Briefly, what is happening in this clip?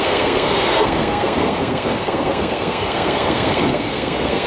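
Passenger train coaches running over the rails, heard from an open coach door: a steady rumble and clatter of the wheels, with faint high wheel squeal a couple of times as the train rounds curves.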